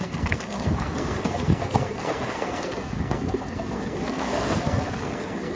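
Small sea waves lapping and splashing against shoreline rocks, with wind buffeting the microphone in an uneven low rumble.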